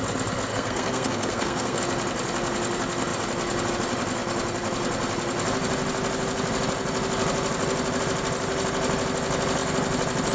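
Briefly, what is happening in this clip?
A 12-needle HSW Kartoos computerized embroidery machine stitching, a fast continuous needle chatter with a motor tone that steps up and down in pitch a few times.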